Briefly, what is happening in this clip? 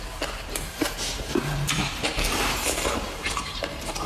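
Close-up eating sounds: food slurped in and chewed, with short clicks of wooden chopsticks on the plate scattered throughout.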